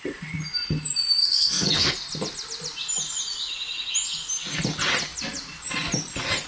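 Small birds chirping and singing quick, high trills, with knife cuts knocking on a wooden cutting board as a potato is sliced.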